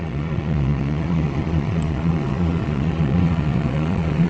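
Steady low rumble of a cargo ship underway, the hum of its engine and machinery running evenly.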